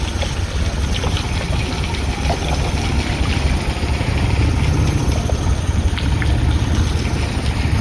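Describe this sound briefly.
Wind buffeting the microphone: a steady low rumble, outdoors in the open.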